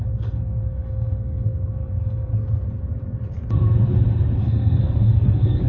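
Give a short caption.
Sleeper train running on the rails.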